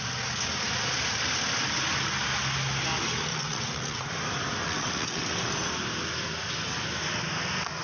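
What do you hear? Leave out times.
Steady rumble of motor vehicle engines and road traffic, with a few sharp clicks.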